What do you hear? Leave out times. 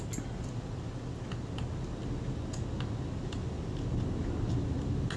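Scattered light metallic clicks and ticks of a small jeweller's screwdriver working a tiny hinge-pin screw in a Kodak Retina IIIC camera body, a reluctant screw with a shallow slot, over a steady low background.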